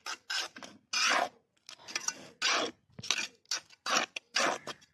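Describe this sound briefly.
Steel hand trowel scraping and spreading cement mortar, in repeated rough strokes with short breaks between them.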